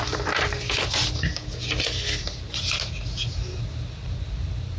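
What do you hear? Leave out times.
Origami paper being folded and creased by hand: faint, scattered rustles and crisp scrapes as fingers press and run along the folds.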